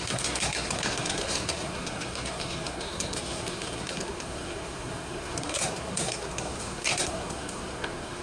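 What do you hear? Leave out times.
A budgerigar pecking with its beak, making irregular sharp clicks and taps.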